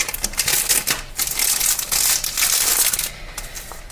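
Clear plastic packaging crinkling and rustling as it is handled and opened, a dense run of crackles that thins out about three seconds in.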